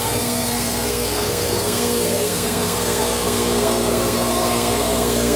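LogRipper-200 scragg mill running under load, sawing a chestnut cedar log into half-inch boards as its spiked feed roller drives the log through. A steady, loud machine noise with a constant hum from the motors and saws.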